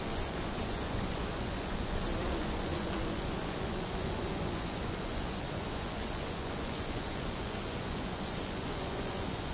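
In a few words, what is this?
cricket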